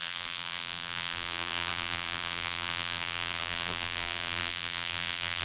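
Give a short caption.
Kitchen cooking sounds.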